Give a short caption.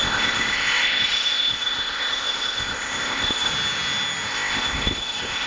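Twin jet engines of a business jet running at idle.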